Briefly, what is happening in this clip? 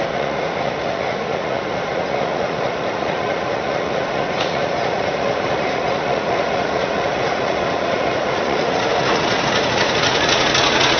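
Victorian Railways Y class diesel locomotive running slowly as it rolls closer along the platform, its engine growing louder.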